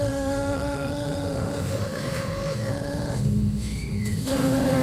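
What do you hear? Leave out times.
A bee buzzing in flight, its hum wavering in pitch and swelling as it comes close.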